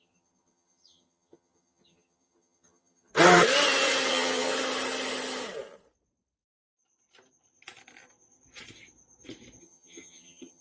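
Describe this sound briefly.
Personal blender motor running in three bursts as it blends a thick yogurt-and-oat smoothie.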